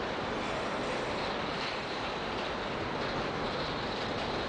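Empty covered hopper freight cars rolling past, a steady noise of their steel wheels running on the rails.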